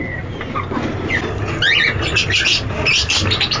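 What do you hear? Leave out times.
Cockatiels calling: many short, high chirps and squawks, irregularly spaced, some in quick runs of several.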